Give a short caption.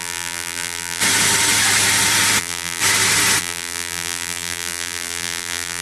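MJ3371 log band saw running steadily and cutting through a wet hardwood log, a loud even hiss over a low motor hum, with water spraying on the cut.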